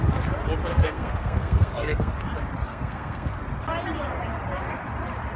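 Wind buffeting a phone microphone in an open field, with people talking indistinctly in the background. A split-second dropout comes near the start.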